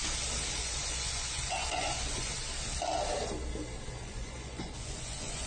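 Onion-and-tomato masala sizzling in a kadhai, with two metal clanks about one and a half and two and a half seconds in as the steel lid goes on, the second ringing briefly. The sizzle then turns quieter for a second or two under the lid and grows louder again near the end.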